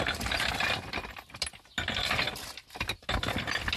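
Rapid clattering and clinking of hard objects knocking together, in about three bursts.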